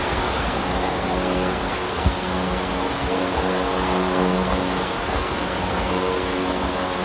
Soundscapes > Nature
Mildura - Plane Landing
Soundscape recording from outback Australia - Mildura. Plane in distance. wind, very quiet recording.
Mildura, wind